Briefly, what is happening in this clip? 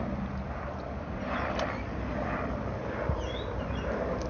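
A steady low engine-like rumble, with irregular soft splashing as a Keeshond puppy paws and laps at the water of a small garden pond, and a few faint bird chirps.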